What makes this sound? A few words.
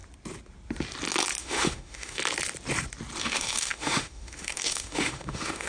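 slime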